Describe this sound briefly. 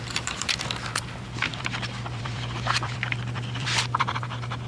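Pen scratching across paper in quick, uneven strokes over a steady low hum.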